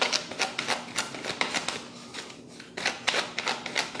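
A deck of tarot cards being shuffled by hand: rapid, soft card flicks and riffles, easing off in a short pause a little past halfway, then resuming.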